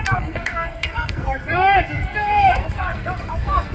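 Shouted calls and yells from youth football players and sideline spectators as a play gets going, with several sharp clicks in the first second or so. A low wind rumble sits on the microphone underneath.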